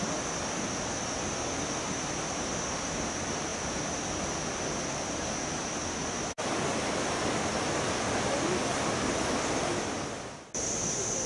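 Steady rushing, hissing noise, cut by two short dropouts about six and a half and ten and a half seconds in. After the second dropout the hiss is brighter.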